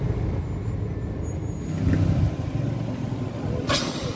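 Steady road and traffic rumble of a car driving along, heard from inside the cabin with the side window open. One short sharp click near the end.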